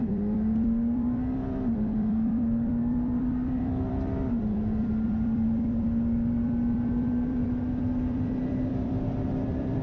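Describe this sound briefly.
McLaren Senna's twin-turbo V8 at full-throttle acceleration, climbing in pitch through each gear and dropping at five quick upshifts from first to sixth, with each gear held longer than the one before.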